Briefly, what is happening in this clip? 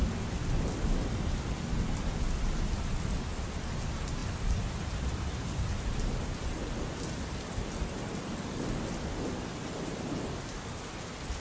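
Steady rain with low rolls of thunder that swell and fade.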